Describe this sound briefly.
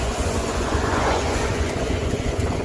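Moving bus: steady engine and road rumble heard from inside.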